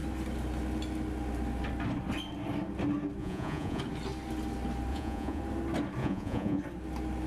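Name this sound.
excavator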